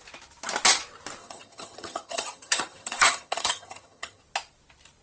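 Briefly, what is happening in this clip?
Hard plastic clicks and knocks from the Gtech AirRam's housing parts being handled and worked apart.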